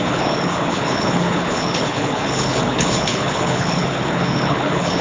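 A cricket chirping, short high chirps about twice a second, over a faint low hum, with a few faint taps of chalk on the board.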